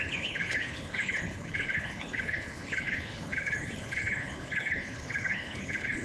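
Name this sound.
insect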